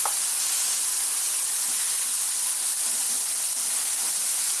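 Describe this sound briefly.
Chili balado sauce sizzling steadily in a wok around pieces of fried fish, stirred now and then with a wooden spatula.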